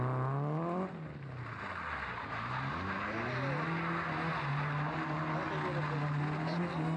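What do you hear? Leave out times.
Rally cars on a tarmac stage, several in turn, their engines revving hard, the pitch climbing and dropping over and over as they shift gears, brake and accelerate past.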